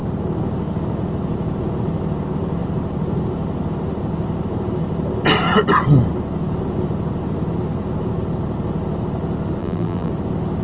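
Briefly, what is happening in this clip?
Steady hum of an idling vehicle engine heard from inside the stopped vehicle's cab.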